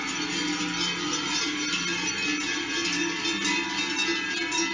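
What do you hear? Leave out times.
Many cowbells clanging at once, a continuous dense jangle of overlapping ringing tones, hung on the necks of a herd of cattle walking along.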